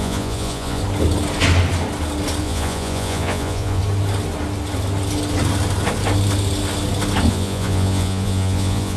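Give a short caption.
1987 Valmet-OTIS hydraulic elevator running up between floors, heard from inside the car: a steady low hum from its hydraulic drive with a few small clicks.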